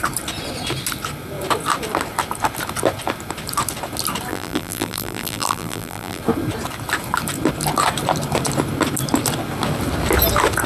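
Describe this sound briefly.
Close-up biting and chewing of a hard, brittle baked-clay slab: irregular sharp crunches and crackles as pieces break between the teeth, with stretches of low, muffled chewing in between.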